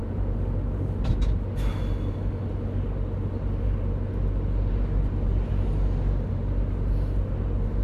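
Steady low rumble of a moving van's engine and road noise inside the cabin, with a couple of brief clicks about one to one and a half seconds in.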